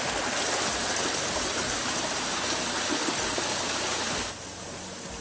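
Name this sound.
stream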